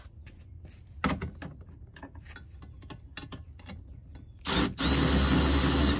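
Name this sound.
power ratchet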